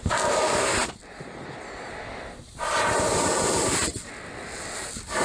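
A man blowing hard into the cuff of a neoprene wetsuit jacket sleeve to inflate it. He gives three long blows, with quieter breathing between them. He is testing how far the lined, open-cell (microporous) neoprene of the Pathos Coral suit will stretch.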